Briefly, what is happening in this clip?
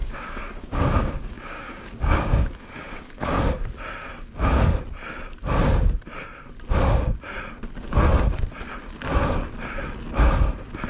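A mountain bike being ridden on a dirt trail.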